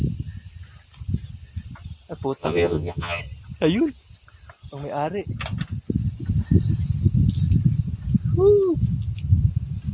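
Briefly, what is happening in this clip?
Loud, steady, high-pitched chorus of insects droning without a break.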